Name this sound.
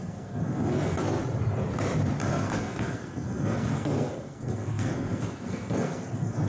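skateboard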